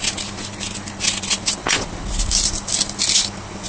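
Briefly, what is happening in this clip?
Knife blade scraping and cutting out the centre of a peeled raw potato, a quick run of short, crisp scrapes.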